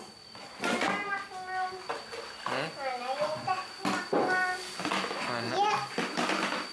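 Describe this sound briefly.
A young child's voice, vocalising without clear words. It is broken by a few sharp knocks as plastic toys are lifted out of a cardboard box.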